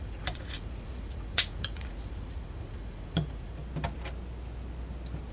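Light, irregular clicks and taps of small metal lock parts being handled and set down on a plastic pin tray, about nine in all, the sharpest about a second in.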